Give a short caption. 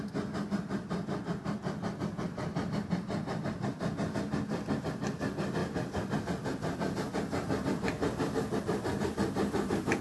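Narrow-gauge steam locomotive running toward and past at close range, its exhaust beat rapid and steady.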